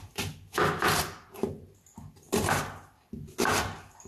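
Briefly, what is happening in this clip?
Chef's knife chopping an onion on a plastic cutting board.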